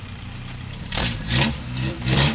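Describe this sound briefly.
Off-road trial buggy's engine revving hard in four or five quick surges as it crawls over rocks.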